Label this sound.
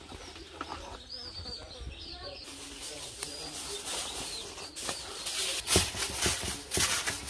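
aluminium foil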